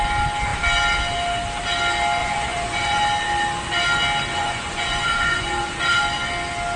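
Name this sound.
chimes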